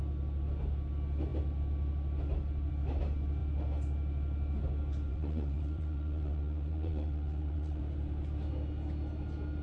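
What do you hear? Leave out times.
KiHa 120 diesel railcar heard from inside the cabin while running: a steady low engine drone with scattered clicks from the wheels over the rails.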